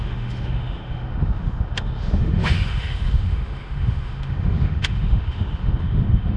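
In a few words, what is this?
engine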